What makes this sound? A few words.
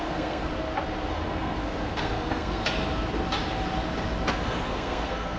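crane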